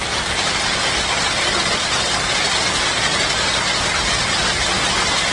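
Steady low background hum and hiss with no distinct events.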